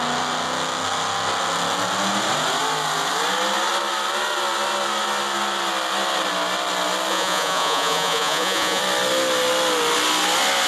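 Supercharged engine of a Super Modified two-wheel-drive pulling truck. It runs at lower revs on the sled, then rises sharply in pitch about two and a half seconds in as the truck launches. It is then held at high revs under load through the pull, the pitch wavering up and down.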